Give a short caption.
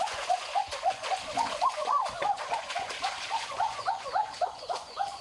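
Splashing of a person wading through shallow muddy water.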